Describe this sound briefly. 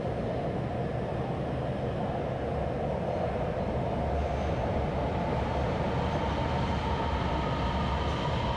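Guiyang Metro Line 1 Type B metro train running: a steady rumble of wheels on rail with a whine from the electric traction motors.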